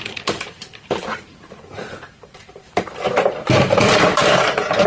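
Hands handling a plastic RC car and its cardboard packaging. Scattered clicks and rustles give way, about two and a half seconds in, to a louder run of knocks and clatter as the car is turned over.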